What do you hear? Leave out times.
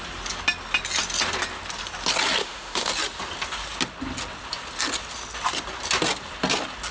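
Bricklayer's steel trowel scraping mortar and clinking against bricks, in irregular short scrapes and taps as bricks are laid.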